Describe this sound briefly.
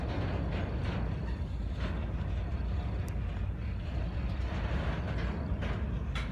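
Freight cars rolling past on steel wheels.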